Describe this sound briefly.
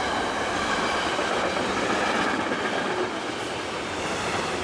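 Freight train hauled by a Class 186 electric locomotive passing close by.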